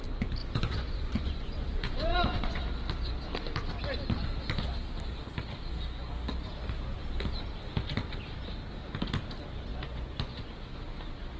塘岐村, Beigan Township - In the playground
In the playground, Many soldiers are doing sports